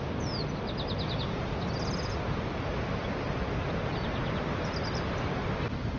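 Outdoor ambience: songbirds giving several short high trills and a quick downward chirp over a steady background hiss.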